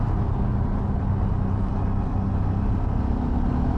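Motor vehicle driving along a road, its engine giving a steady low hum under road and wind noise.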